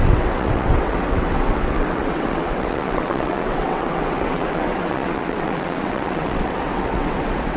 Fort Snelling State Park - MSP 30R Landings From Fort Snelling State Park
Landing aircraft at Minneapolis/St Paul International Airport on Runway 30R recorded from Fort Snelling State Park